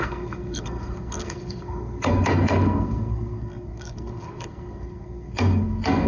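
Small ball-peen hammer tapping on a 20 mm impact socket to drive a metal-backed rubber caliper-pin dust boot into the brake caliper bracket: three quick metal-on-metal taps a little over two seconds in, then three more near the end.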